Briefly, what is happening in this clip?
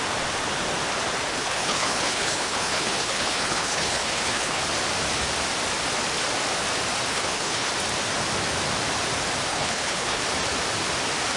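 Steady heavy rain falling on the surface of a river, an even hiss that keeps up without a break.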